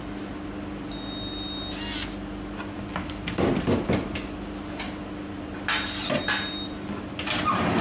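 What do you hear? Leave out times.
Wooden cabinet drawer rattling and knocking as it is pulled open and pushed shut several times.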